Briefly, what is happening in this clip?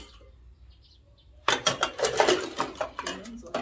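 Ceramic bowls and plates clinking and clattering as they are washed by hand in a basin.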